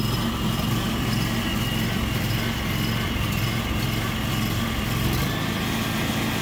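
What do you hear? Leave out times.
The John Deere X720 lawn tractor's Kawasaki V-twin engine is running steadily, just started so its stator output can be tested.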